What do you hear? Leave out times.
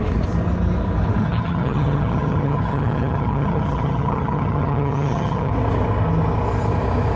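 A vehicle engine running steadily, a low continuous rumble with no change in speed.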